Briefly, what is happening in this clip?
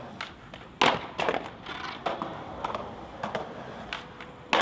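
Skateboard on stone steps.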